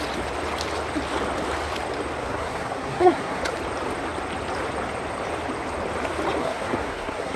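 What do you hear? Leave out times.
Steady rush of a fast-flowing river.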